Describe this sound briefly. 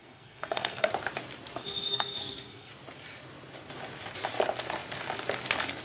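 Hands crumbling a dry, chalky white cement chunk over a clay pot.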